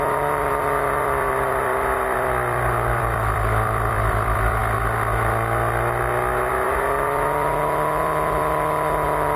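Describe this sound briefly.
Motor and propeller of an FPV flying wing, heard from its onboard camera over rushing wind.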